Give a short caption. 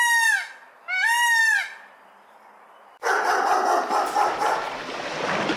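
Two short, loud honking calls.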